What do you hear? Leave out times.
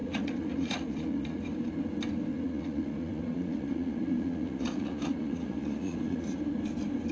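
Hot forged railroad spike crackling and popping in a bucket of quench oil, over a loud, steady machine drone.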